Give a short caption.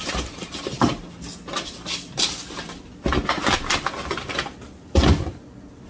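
Hands rummaging in a cardboard shipping box: rustling and scraping of cardboard and packaging, broken by several sharp knocks as boxed items are moved and lifted out.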